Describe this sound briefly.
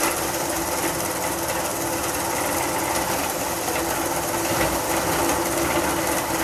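Meat grinder running with a steady, dense grinding noise as it crushes wrapped hard lollipops, wrappers included, into a fine powder.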